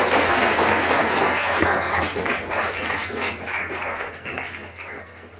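Audience applauding, full and steady at first, then thinning out over the last two seconds or so into a few scattered claps.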